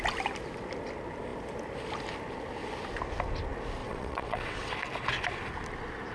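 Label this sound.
water splashing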